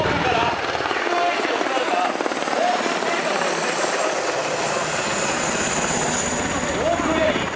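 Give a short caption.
UH-60JA Black Hawk helicopter flying low overhead.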